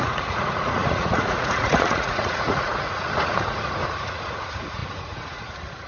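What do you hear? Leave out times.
Motorcycle riding along a rough dirt road: engine running under wind and road noise.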